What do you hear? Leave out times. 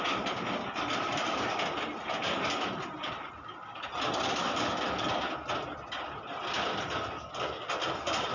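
Hino Ranger diesel truck engine running, with a steady whine and repeated clanks and rattles from the truck and trailer bodywork.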